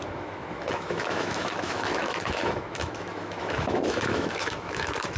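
Plastic snack bag crinkling and rustling as it is handled, in short irregular crackles.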